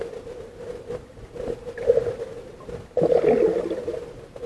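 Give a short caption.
Muffled underwater sound picked up through an action camera's waterproof housing: a low hum that swells and fades irregularly.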